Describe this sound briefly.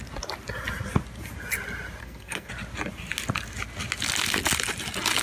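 A padded paper bubble mailer crinkling and rustling as it is handled and cut open with scissors, with sharp snips and crackles, in three spells of noise, the last the loudest.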